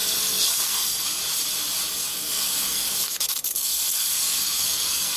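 Oxyhydrogen (HHO) gas thinned with air hissing steadily out of a torch nozzle onto a glowing catalyst, unlit: the added air keeps the gas from bursting into flame. Just past halfway the hiss briefly falters with a couple of clicks.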